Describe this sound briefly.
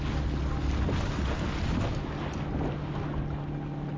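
Newport NK180 electric kayak motor running at a steady hum, with water rushing and splashing along the hull and wind on the microphone.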